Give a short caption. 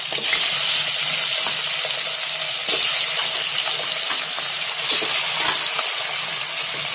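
Raw chicken pieces sizzling in hot oil in a metal pot as they are dropped in by hand: a loud, steady frying hiss, with a few soft knocks as pieces land and are moved about.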